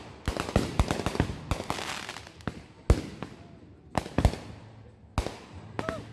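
Aerial firework shells bursting in quick succession during a finale barrage: about a dozen sharp bangs at uneven intervals, with crackling between them.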